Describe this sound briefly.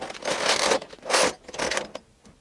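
Brother 260 bulky knitting machine carriage and KR-260E ribber carriage pushed back and forth across the needle beds, knitting circular rows.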